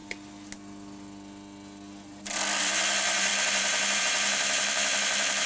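A click, then a low steady hum; about two and a half seconds in, a loud harsh buzz starts abruptly and holds steady: a car ignition coil and contact breaker firing high-voltage sparks to light gas-filled tubes.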